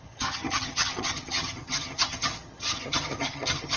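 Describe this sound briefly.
Large knife finely mincing red onions on a wooden cutting board.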